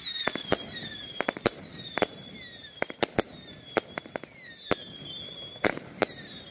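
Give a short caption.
Zombie Tsunami 49-shot consumer firework cake firing: a rapid string of sharp shots and crackling breaks, many carrying short whistles that fall in pitch.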